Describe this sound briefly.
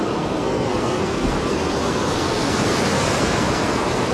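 Ocean surf washing and breaking in the shallows, with wind buffeting the microphone.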